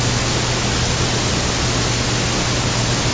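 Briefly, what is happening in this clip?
Steady hiss with a low hum underneath, from a VCR playing back an unrecorded stretch of videotape.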